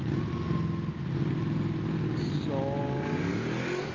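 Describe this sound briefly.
A sports car engine revving.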